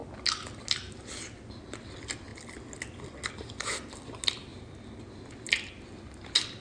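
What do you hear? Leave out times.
Close-miked eating of sauced fried chicken wings: biting and chewing with many irregular sharp mouth clicks and smacks.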